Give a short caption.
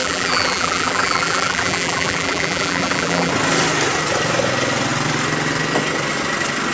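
A vehicle engine idling steadily.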